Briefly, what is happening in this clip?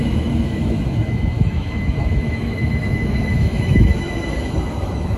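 Gatwick Express Class 387 electric multiple unit moving slowly past the platform.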